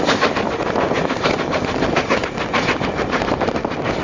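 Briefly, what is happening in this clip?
Heritage railway carriage running along the track, heard from on board: a steady rumble with wheels clicking over the rail joints.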